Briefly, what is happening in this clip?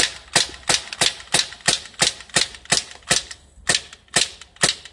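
Crosman P10 Phantom CO2 semi-automatic BB pistol firing about twenty sharp pops. There is one shot.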